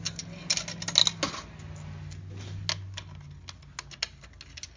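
Coins clinking and clicking at a claw machine's coin slot, a scatter of small sharp metallic clicks. A low steady hum runs underneath and fades after about three and a half seconds.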